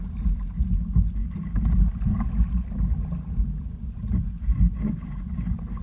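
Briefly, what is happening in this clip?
Wind buffeting the microphone on an outrigger sailing kayak under way, with water splashing and rushing against the hulls in choppy sea.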